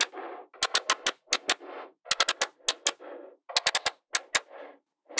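Small metal magnetic balls snapping together: quick clusters of sharp clicks, about six times, as ball blocks are pushed against each other, each cluster followed by a brief softer rattle of the balls shifting and sliding on the table.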